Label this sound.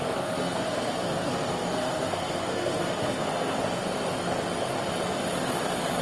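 gas burner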